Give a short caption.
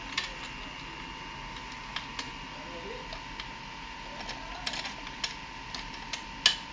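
Scattered light clicks and taps of small plastic parts being handled and fitted by hand on a child's tricycle.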